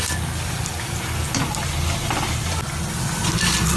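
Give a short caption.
Hot oil crackling and popping in a kadhai of frying whole raw-banana pakoras.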